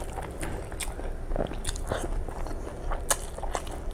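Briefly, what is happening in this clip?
Close-miked eating by hand: fingers squishing and mixing rice soaked in kadhi, and wet chewing and lip smacks on mouthfuls of it, with many short sharp clicks.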